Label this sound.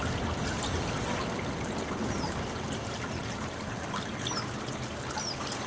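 river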